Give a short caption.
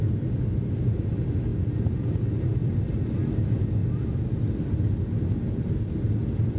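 Cabin noise of a Boeing 737-800 rolling on the ground with its jet engines running: a steady low rumble.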